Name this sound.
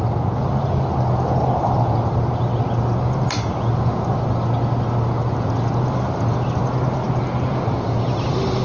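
click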